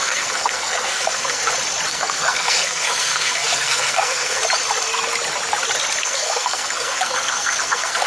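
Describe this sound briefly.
Outdoor nature ambience: birds trilling and chirping over a steady hiss, with a high chirp repeating at an even pace throughout.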